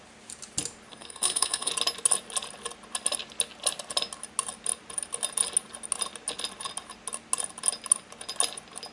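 Metal ticking and clinking as the yoke nut of an Argonaut Kraken double hose regulator is loosened with a wrench and turned off by hand, the chrome yoke rattling against the nut. The quick, uneven ticks start about one and a half seconds in and keep going.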